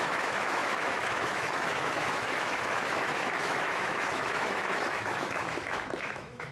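Audience applauding, steady and dense, then dying away over the last couple of seconds into a few scattered claps.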